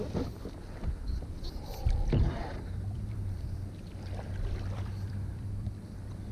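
A Field & Stream kayak being paddled: paddle strokes and water against the hull, with one sharp thump about two seconds in and a faint steady low hum after it.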